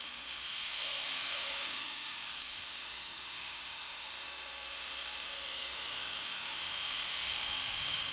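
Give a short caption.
Radio-controlled helicopter in flight, its motor and rotors giving a steady high whine.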